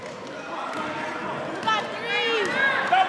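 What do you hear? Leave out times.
Basketball game in a gymnasium: sneakers squeak on the hardwood floor in quick arching chirps as players run and cut, with the ball bouncing and spectators' voices echoing around the hall.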